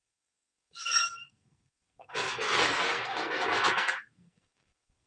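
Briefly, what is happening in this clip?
Ice cubes being handled and dropped into a glass mixing glass.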